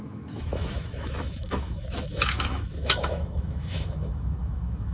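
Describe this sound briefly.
Torque wrench ratcheting and clicking as bolts, among them the oil pan drain plug, are tightened.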